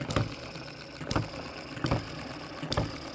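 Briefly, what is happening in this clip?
Miniature hit-and-miss water-cooled single-cylinder engine running.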